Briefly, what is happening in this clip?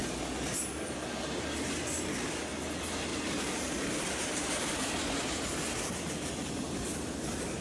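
Freight train of autorack cars rolling past close by: a loud, steady rumble and clatter of steel wheels on rail.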